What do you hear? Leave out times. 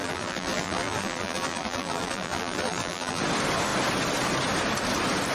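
Steady rushing noise of tsunami floodwater churning with debris as it pushes through and wrecks houses.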